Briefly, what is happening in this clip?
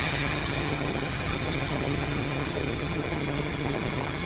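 Steady engine and road rumble of a vehicle being driven along a road.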